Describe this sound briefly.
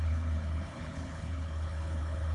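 A motor running with a steady low rumble.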